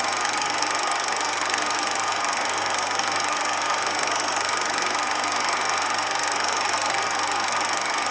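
A steady mechanical running sound, a whirring drone with a fast rattle and a constant high tone, unchanging throughout.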